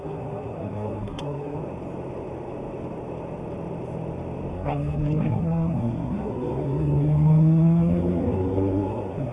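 Car engine heard from inside the cabin, pulling away and accelerating. Its pitch rises about halfway through, drops back as it shifts up a gear, then rises again and is loudest near the end before easing off.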